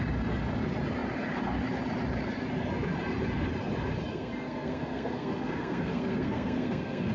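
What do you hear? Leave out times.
Two-section 2TE10L diesel locomotive working hard up a steep grade, its two-stroke 10D100 diesels running loud and steady under full load.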